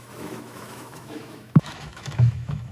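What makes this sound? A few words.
workshop noise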